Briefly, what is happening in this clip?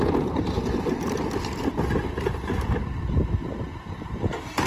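Rear-loader garbage truck's diesel engine running while trash carts are tipped into the hopper, with many knocks and clatters of carts and trash.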